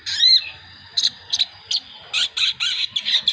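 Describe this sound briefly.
Sogon (spiderhunter) calls from several birds at once, played as a lure recording to get a caged sogon calling.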